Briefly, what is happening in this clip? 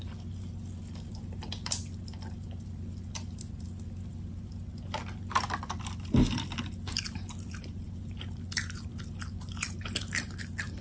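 Close-miked mouth sounds of someone eating a calzone: chewing with many small wet clicks and smacks.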